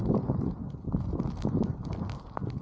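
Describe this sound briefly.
Skis turning through deep powder snow: a muffled rush with irregular knocks and wind buffeting the microphone.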